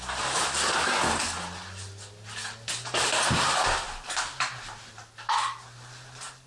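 Rustling and scraping from kindling and paper being handled at a wood stove, with a sharp knock about halfway through and another near the end. A low steady hum runs underneath.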